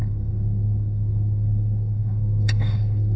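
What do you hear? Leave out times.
Steady low hum of a car's running engine heard from inside the cabin.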